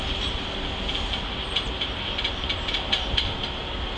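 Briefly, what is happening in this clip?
Railcars of a slow-moving maintenance-of-way work train rolling past, a steady rumble of steel wheels on rail with scattered clicks.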